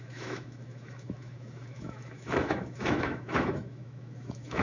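A cotton pillowcase being shaken out, giving a handful of sharp fabric flaps and snaps in the second half, over a steady low hum.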